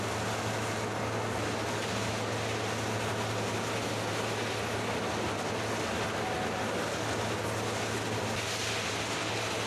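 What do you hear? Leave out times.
Industrial stir-fry kettle with a motor-driven scraper arm running: a steady machine hum under a dense, even hiss as the ingredients are swept around the hot steel pan, with a couple of brief knocks.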